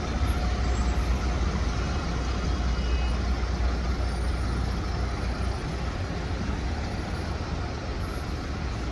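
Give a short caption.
Heavy, slow city road traffic: a steady hum of engines with a low rumble from cars, buses and trucks.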